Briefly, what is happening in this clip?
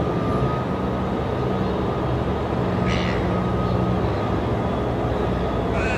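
A crow cawing.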